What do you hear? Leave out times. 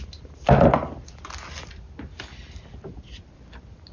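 Pliers working a filter out of a fuel injector.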